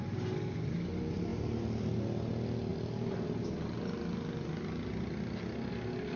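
Small motorcycle engines running as the bikes ride past along the street.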